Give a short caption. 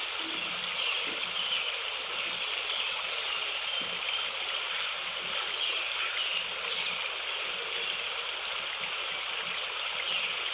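Steady forest ambience.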